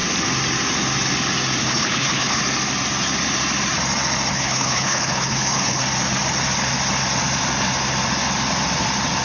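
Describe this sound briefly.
Engine of a KANEKO hammer-knife crawler mower running steadily under load as it cuts through weeds, with a continuous rushing noise over the engine note.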